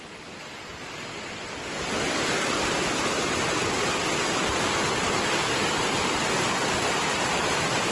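Buckland River running, a steady rush of water that grows louder about one and a half seconds in and then holds steady.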